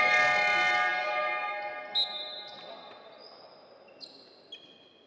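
Basketball arena horn sounding loudly for about a second, its tone ringing on in the hall and fading over the next two seconds, followed by a few short high squeaks.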